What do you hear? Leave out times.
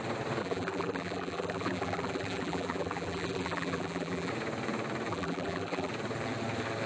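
Helicopter hovering and flying with a chairlift tower section slung beneath it on a long line, its rotor and engine running steadily.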